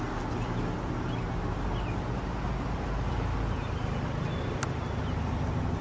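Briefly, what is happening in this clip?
Distant jet airliner passing high overhead: a steady low engine rumble that swells and fades slowly, with faint bird chirps and two sharp clicks.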